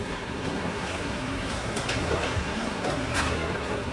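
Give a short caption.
Kitchen clatter: metal dishes and utensils clinking and clanking over a steady background hum.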